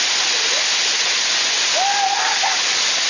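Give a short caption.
Steady rushing of a waterfall, a thin cascade falling down a rock face.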